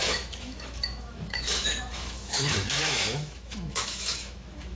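Metal chopsticks and spoons clicking against ceramic plates and a stainless bowl, a series of light clinks, with a short voice sound about halfway through.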